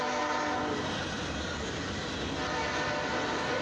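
A diesel locomotive horn sounds down the track; its chord ends about a second in and returns fainter near the end. Underneath is the steady rumble and wheel noise of loaded coal hopper cars rolling past close by.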